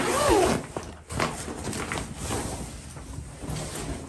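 Zipper on a fabric storage bag being pulled open, a run of short stop-and-start rasps.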